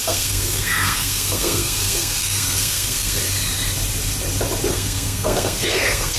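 Garlic and ginger frying in hot oil in a stainless steel pot, sizzling with a steady hiss as they are stirred with a wooden spatula.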